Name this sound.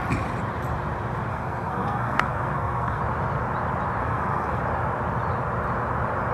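ambient noise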